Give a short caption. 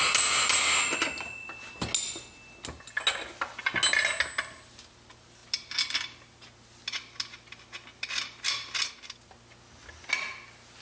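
Hand hammer striking the iron fittings of a wooden wagon neck yoke clamped in a vise.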